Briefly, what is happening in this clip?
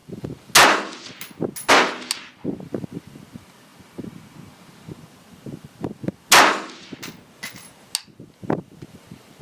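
Sig Sauer 516 piston-driven AR-style rifle in 5.56 firing six single shots at uneven intervals.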